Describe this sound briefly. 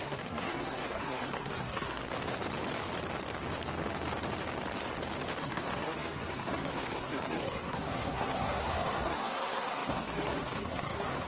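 Hirth F33 single-cylinder two-stroke engine of a MiniMax ultralight running steadily in level flight, mixed with wind noise on the helmet-mounted microphone.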